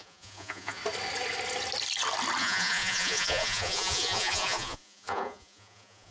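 Kitchen tap running into a stainless steel sink, the water splashing around hands being washed under the stream. It starts just under half a second in and cuts off abruptly about four and a half seconds in, followed by a single sharp click.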